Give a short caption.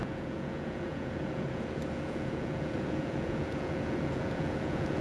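Steady in-flight cabin noise of a Boeing 737-700 heard inside the cabin: the drone of its CFM56-7B turbofan engines and the rush of air past the fuselage, with a constant mid-pitched hum tone on top.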